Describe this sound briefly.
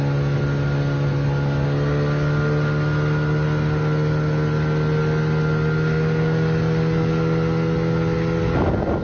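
Hangkai 12 hp outboard motor running under way.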